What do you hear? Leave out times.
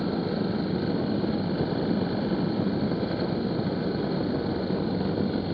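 Motor vehicle on the move: steady wind and road rush with an engine running underneath.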